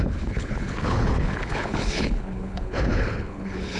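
A worn-out mountain biker breathing hard in several heavy, hissing breaths, with low rumbling wind buffeting on the microphone.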